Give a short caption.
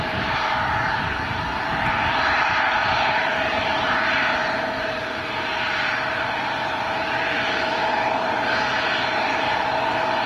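Airliner engines running steadily: a constant whine over an even rushing noise.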